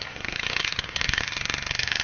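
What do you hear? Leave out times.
Off-road vehicle engine running under way on a dirt trail, heard through a camera mounted on the moving vehicle.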